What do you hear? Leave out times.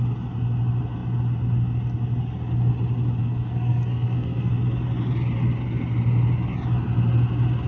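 New Holland combine harvester running steadily while harvesting wheat: a constant low engine drone with machine noise from the threshing works, growing louder as the combine comes closer.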